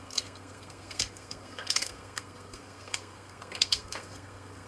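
Hard plastic shell pieces of a Zuru Smashers eyeball capsule being fitted together by hand: faint, irregular clicks and taps, a few in quick clusters.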